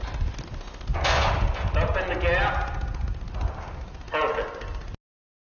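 Indistinct, muffled speech over a heavy low rumble on an old videotape soundtrack, cutting off suddenly about five seconds in.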